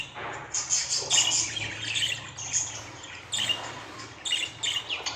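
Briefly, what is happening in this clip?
Budgerigar chatter: a quick, continuous run of high chirps, warbles and squawks with brief pauses.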